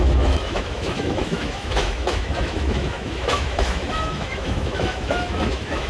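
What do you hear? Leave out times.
Railroad train rolling along the track.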